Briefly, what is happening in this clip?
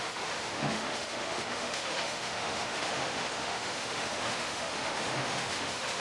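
A dry Christmas tree burning fully engulfed in flames: a steady rushing crackle of the fire.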